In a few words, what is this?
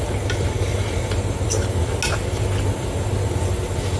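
eating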